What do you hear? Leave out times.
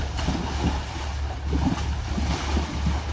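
A draft horse wading through a shallow creek, its hooves splashing the water in an irregular stream of strokes.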